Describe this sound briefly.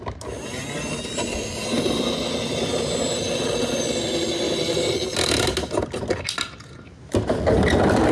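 Battery-powered toy garbage truck's small geared motor whirring in stretches as its side lifting arm lowers and raises.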